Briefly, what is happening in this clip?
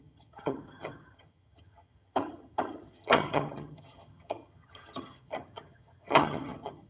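Metal burner of a Char-Broil propane grill being pulled and wiggled off the gas valve's male end, rattling and scraping against the grill's sheet-metal body in a series of irregular clunks and scrapes.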